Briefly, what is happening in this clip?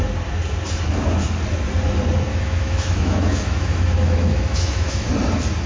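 Paper core cutting machine running: a steady low motor hum.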